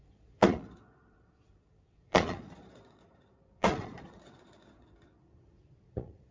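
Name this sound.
clanking objects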